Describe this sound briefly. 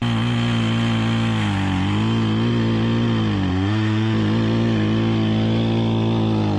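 Band sawmill's gasoline engine running hard, its pitch sagging and recovering several times as the blade takes load during a cut.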